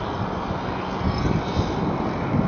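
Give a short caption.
Steady, distant rumble of a twin-engine jet airliner cruising overhead above 10 km.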